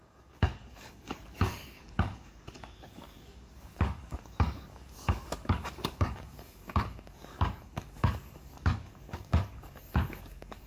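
A basketball being dribbled on asphalt, one sharp bounce about every half second, starting about half a second in, with a brief break in the bouncing around two and a half seconds in.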